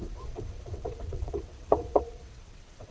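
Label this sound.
kayak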